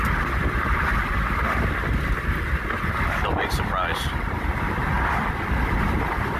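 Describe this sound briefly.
Steady engine drone and road noise heard from inside the cab of a moving vehicle, with a rushing of wind.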